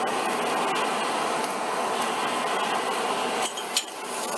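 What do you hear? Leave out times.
Hand hammer striking a red-hot mild-steel chain link on a steel anvil.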